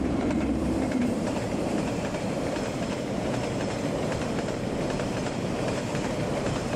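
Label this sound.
freight train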